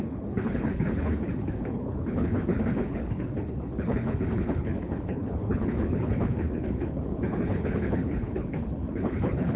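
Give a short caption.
Freight cars of a long Norfolk Southern freight train rolling steadily past close by: a continuous rumble of steel wheels on rail.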